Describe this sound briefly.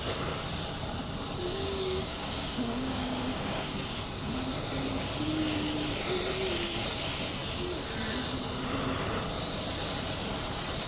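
Garden hose spray nozzle hissing steadily as a jet of water is sprayed onto a window screen's mesh and frame.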